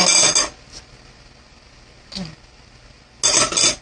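Two short bursts of tableware clatter from a bowl and cutlery being handled on a table: one at the start and one about three and a half seconds in.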